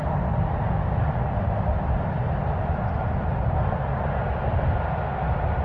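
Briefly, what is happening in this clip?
Steady rumble of distant highway traffic and construction machinery at a freeway interchange building site.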